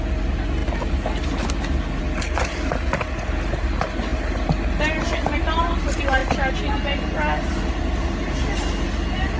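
Car engine idling, heard from inside the cabin as a steady low rumble, with a few sharp clicks and knocks about two and a half to four and a half seconds in.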